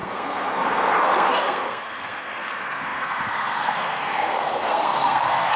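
Two road vehicles passing one after the other: a rushing tyre-and-engine noise swells to a peak about a second in and fades, then a second pass-by builds and peaks near the end.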